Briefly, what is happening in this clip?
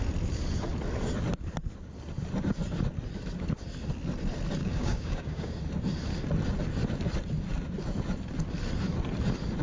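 Wind buffeting the microphone of a handlebar-mounted action camera, mixed with the rumble of mountain bike tyres rolling over a packed dirt track.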